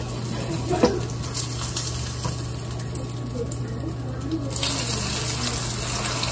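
Egg frying in hot oil on high heat, a steady sizzle that grows louder and brighter about four and a half seconds in, over a low steady hum, with a couple of light knocks near the start.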